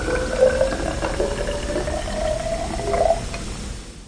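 Water pouring into a glass graduated cylinder, faint, with a pitch that rises steadily as the cylinder fills. The pour stops about half a second before the end.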